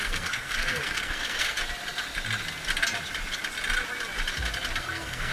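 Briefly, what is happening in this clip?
Irregular clicking and rattling of a wheeled metal instrument cart, loaded with saxophones and other band instruments, rolling across turf.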